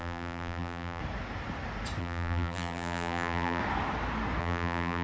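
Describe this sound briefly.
Road traffic with a double-decker bus pulling away.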